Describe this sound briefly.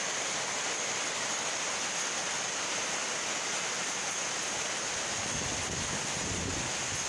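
Heavy thunderstorm downpour: a steady hiss of torrential rain pelting a flooded paved driveway.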